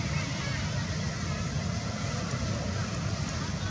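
Steady low rumble of wind buffeting the microphone outdoors, with a brief high squeaking call right at the start, likely from the infant macaque.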